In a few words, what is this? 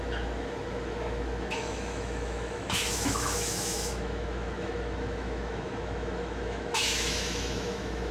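toilet flush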